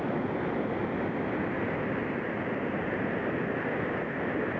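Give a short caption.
Whitewater rapids rushing over rock ledges, a steady, unbroken wash of water noise.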